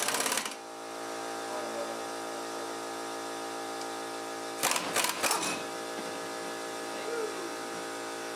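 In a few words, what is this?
power tool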